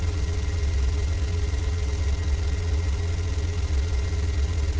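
Loud steady low electrical hum with a stack of even overtones and constant hiss, the recording's own noise picked up by a webcam microphone.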